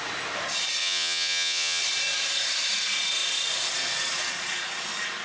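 Sawmill machine sawing through a log as it feeds in on a chain conveyor: a steady cutting noise that gets louder about half a second in and eases off near the end.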